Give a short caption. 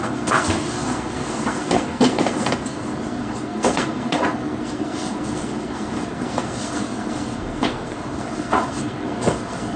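HP Envy 6155e all-in-one printer's flatbed scanner running a scan: a steady low hum with sharp mechanical clicks and knocks at uneven intervals.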